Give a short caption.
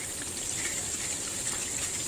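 Chicken roast in a thick milk gravy simmering gently in a metal pot, with faint scattered bubbling pops.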